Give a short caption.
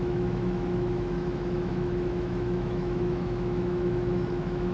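Steady hum of a moored ship's machinery: a constant low drone with a clear, unwavering tone held above it.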